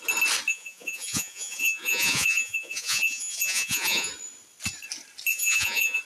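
A hiker breathing hard while climbing, about one breath every two seconds, with footfalls on the trail.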